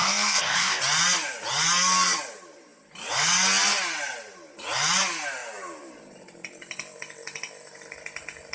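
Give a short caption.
Stihl 020T top-handle two-stroke chainsaw idling.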